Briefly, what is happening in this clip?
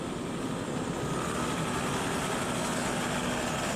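A Toyota Land Cruiser's 4.2-litre turbodiesel engine pulling uphill on a dirt track as the 4x4 drives past.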